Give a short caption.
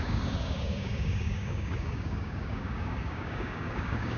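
Road traffic: cars and trucks driving across the railroad crossing, tyre and engine noise.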